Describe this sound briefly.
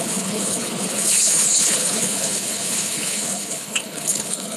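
Tomato halves sizzling in oil in a skillet over a gas flame.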